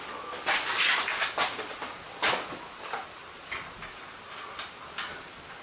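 Handling noises at a brass pressure lantern: a cluster of light clicks and knocks about a second in, a sharper knock a moment later, then a few fainter ticks.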